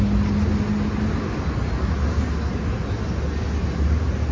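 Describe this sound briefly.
City street traffic.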